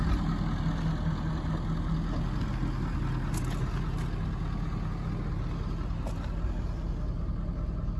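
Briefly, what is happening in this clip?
Ford F-350 truck engine idling steadily.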